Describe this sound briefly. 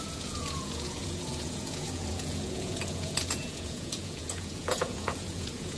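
Boiled potato slices frying gently in butter in a non-stick pan, a steady soft sizzle.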